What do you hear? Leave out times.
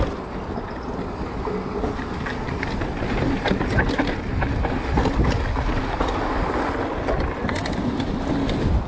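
Transition Sentinel mountain bike riding a trail: tyres rolling over the ground and wind rushing over the microphone, with scattered clicks and knocks.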